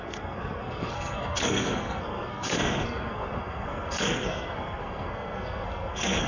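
A crowbar struck four times against a Tapco hurricane security screen over a window: four sharp blows a second or two apart, each ringing briefly.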